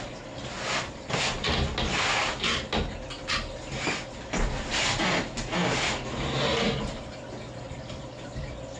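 Razor blade slicing the excess window-screen mesh along the outer edge of the screen frame, in a string of short, irregular scraping strokes that die away about six and a half seconds in.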